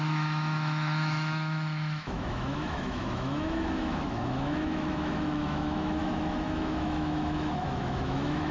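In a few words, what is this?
go kart engine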